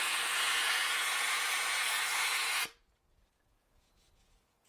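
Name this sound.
steam cleaner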